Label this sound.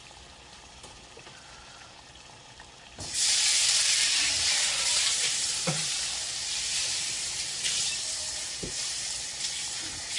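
water tap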